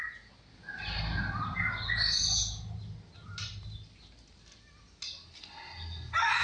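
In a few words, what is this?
rooster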